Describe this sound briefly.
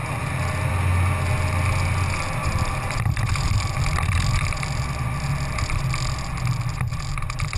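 Off-road vehicle engine droning steadily while riding along a bumpy sand track, with frequent sharp knocks and rattles from the bumps.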